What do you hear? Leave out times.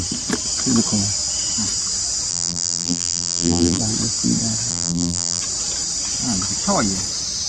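Steady high shrill of an insect chorus, with low voices coming through now and then.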